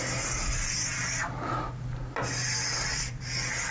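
Scratchy rubbing strokes of a pen or chalk writing on a surface, in several strokes with short breaks between them, over a steady low mains hum.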